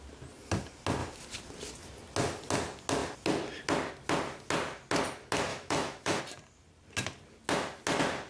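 A plastic-faced soft mallet striking repeatedly, about twenty steady blows at roughly two and a half a second with a short pause about six and a half seconds in. It is driving a nut on threaded rod into a wooden block.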